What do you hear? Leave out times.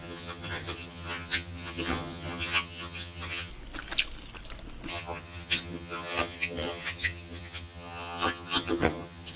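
Close-miked mouth sounds of someone chewing a mouthful of rice and grilled fish: an irregular run of short wet clicks and smacks.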